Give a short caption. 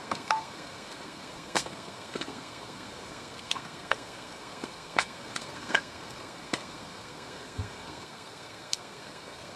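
Wood campfire and split kindling: scattered sharp crackles and clicks over a steady hiss.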